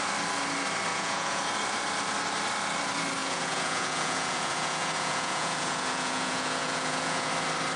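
An engine running steadily at an even speed, a continuous mechanical drone with no revving or breaks.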